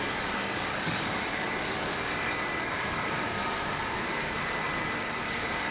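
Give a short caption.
Steady drone of industrial machinery on an LPG cylinder welding line: an even noise with several constant high-pitched hums and no change in level.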